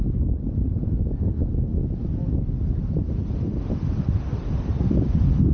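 Wind buffeting the microphone: a dense low rumble with no clear pitch, a little louder near the end.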